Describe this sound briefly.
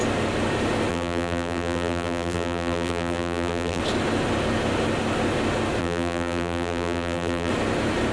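Cabin running sound of a 1998 Mitsubishi Fuso Aero Midi MK (KC-MK219J) diesel city bus under way: a steady engine hum with road noise.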